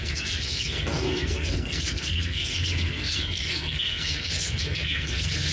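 Budgerigars chattering, a dense run of short high chirps and squawks.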